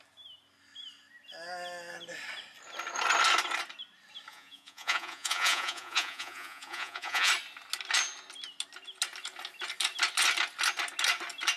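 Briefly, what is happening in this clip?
Hydraulic floor jack being pumped with its long handle.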